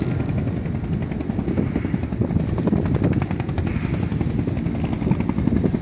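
Helicopter passing overhead, its rotor beating in a rapid, steady pulse.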